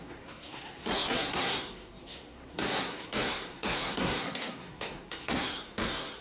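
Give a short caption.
Boxing gloves punching a hanging heavy bag: sharp thuds in quick combinations of two to four punches, with short pauses between.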